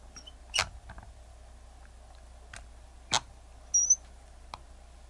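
A steel spring bar pusher clicking and scraping against a quartz watch movement as it probes for the crown-release button, with a short high squeak of metal on metal about two-thirds of the way through. There are several sharp clicks, the loudest about half a second in and about halfway.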